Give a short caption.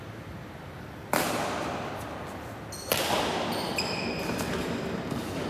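Badminton rackets striking the shuttlecock: three sharp cracks, each trailing a long echo through the hall. Short high squeaks of court shoes on the court mat sound between the strikes.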